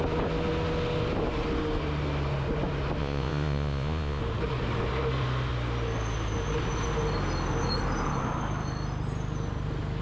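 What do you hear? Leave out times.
Benelli TNT 302S parallel-twin engine running through an aftermarket R9 exhaust while the bike is ridden at a steady speed.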